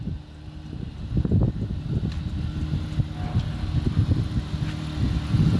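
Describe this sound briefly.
Mitsubishi Minicab U15T kei truck's small engine idling steadily, with irregular low rumbling gusts over it.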